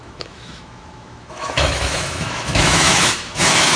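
Compressed air and water blasting out of the drain hose of an air compressor's wet tank as it is drained by hand. A hiss builds up about one and a half seconds in, then two loud blasts near the end.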